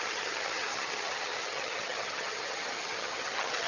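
Steady rushing of flowing water, like a stream or small river, an even hiss with no breaks.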